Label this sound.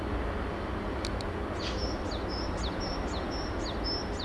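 bird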